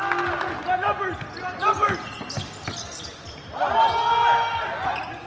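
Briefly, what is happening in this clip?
Basketball dribbled on a hardwood gym floor during a game, with sharp knocks throughout.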